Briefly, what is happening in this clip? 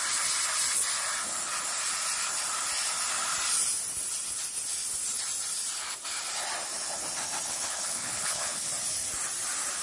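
Compressed-air blow gun hissing in a long, steady blast as it blows packed dust and lint out of the coil fins of a rooftop RV air conditioner.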